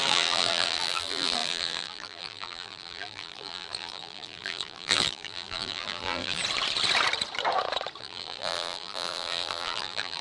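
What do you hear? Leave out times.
Dolphins calling underwater: whistles that glide up and down in pitch, mixed with rapid clicking and buzzing pulses over a wash of water noise.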